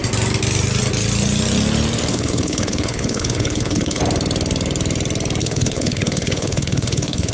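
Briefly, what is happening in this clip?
Long-tail boat engine running steadily as it tows the floating raft back to shore.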